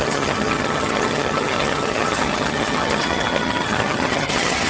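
Steady summer monsoon rain falling on a wet asphalt street and paving stones: a dense, even hiss of drops. Near the end it grows louder and hissier.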